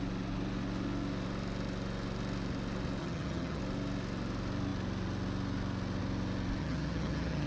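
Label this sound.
lawn mower engine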